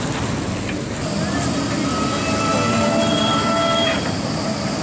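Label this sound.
traffic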